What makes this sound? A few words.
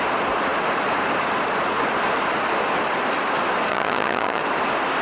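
applause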